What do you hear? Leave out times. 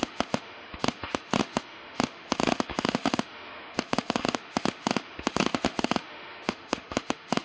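Fireworks display.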